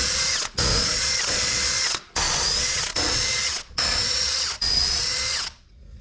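Cordless drill boring a row of screw holes into hardwood, running in about six short bursts of a steady motor whine with brief pauses between holes. It stops near the end.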